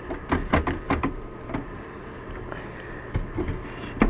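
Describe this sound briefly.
Handling noise of an RBC7 battery pack, two 12 V lead-acid batteries, being slid out of an APC Smart-UPS battery compartment: scattered clicks and scrapes.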